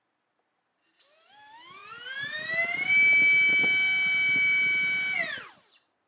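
BrotherHobby Tornado T1 1407-3600KV brushless motor spinning a Gemfan 3030 three-blade bullnose prop on 4S, run up to full throttle on a static thrust stand. Its whine rises steeply in pitch about half a second in, holds steady for about two seconds at full throttle, then falls away and stops.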